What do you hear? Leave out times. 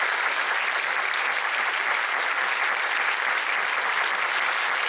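Audience applauding.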